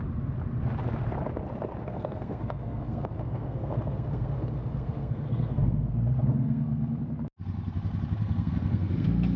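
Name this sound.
ATV engine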